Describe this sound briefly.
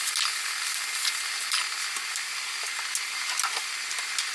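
Eggplant and onion frying quietly in a frying pan: a faint hiss with scattered sharp pops and crackles.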